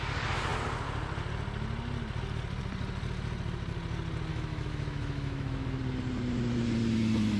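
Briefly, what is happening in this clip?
Kawasaki Ninja ZX-10R's inline-four engine from on the bike, its note slowly falling under heavy wind noise on the microphone.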